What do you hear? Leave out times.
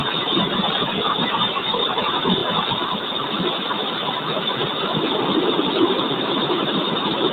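Steady hiss of an open space-to-ground radio loop between transmissions.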